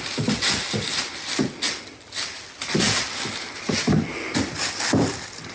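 A kitten scampering and pouncing on a wooden floor, making irregular thumps and paw patter, mixed with plastic bags rustling and crinkling as it swats at a feather wand toy.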